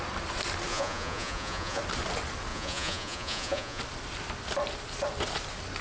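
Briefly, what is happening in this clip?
Gloved hands picking up and stacking crisp fried fritters on paper, making scattered light clicks and crackles over a steady background hiss and low hum.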